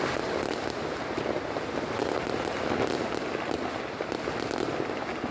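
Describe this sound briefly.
Fireworks going off in a dense, continuous barrage of rapid crackling and popping.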